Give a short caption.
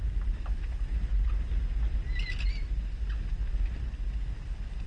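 Wind rumbling on the microphone aboard a sailboat.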